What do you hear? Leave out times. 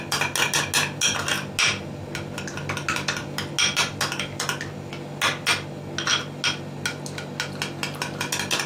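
Spoon beating egg yolk and sour cream in a ceramic bowl: quick runs of clinks against the bowl, broken by short pauses.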